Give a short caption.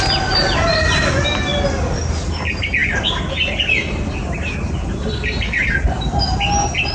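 Many birds chirping and calling in short, repeated phrases, with a few lower calls and a steady low background rumble.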